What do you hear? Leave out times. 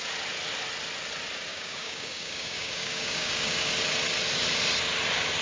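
High-pressure water hoses spraying hard against mud-caked trucks and tires, a dense steady hiss and splatter, with an engine running steadily underneath.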